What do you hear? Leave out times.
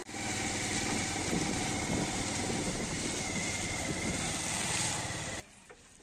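Small motorcycle or scooter engine running on the move.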